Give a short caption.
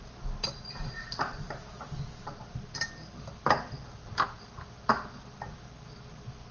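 Toy finger BMX knocked and scraped on a wooden desk edge during grind practice.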